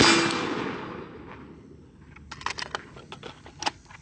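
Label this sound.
rifle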